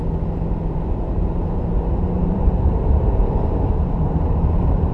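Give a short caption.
2002 Ford Thunderbird's 3.9-litre V8 and road noise heard from the driver's seat: the car eases off.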